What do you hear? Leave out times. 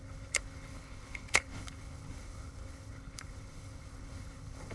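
Electric trolling motor humming steadily, with a faint steady tone, and four sharp knocks from gear handled in the boat.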